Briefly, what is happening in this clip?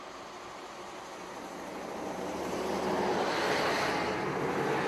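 Rushing floodwater.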